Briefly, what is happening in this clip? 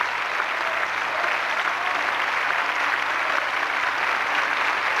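Audience in a concert hall applauding steadily, a long unbroken ovation for a just-finished operatic aria.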